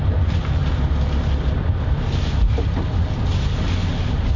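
A boat's engine running steadily under way, with wind buffeting the microphone and brief gusts of louder hiss about halfway through and again near the end.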